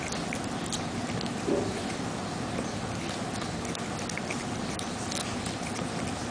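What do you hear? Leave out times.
A cat biting off and chewing blades of cat grass.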